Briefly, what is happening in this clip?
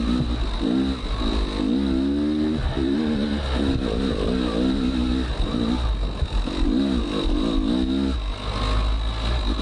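Yamaha YZ250X two-stroke dirt bike engine being ridden on a trail, revving up and falling back in about eight short throttle bursts, with a steady low rumble underneath.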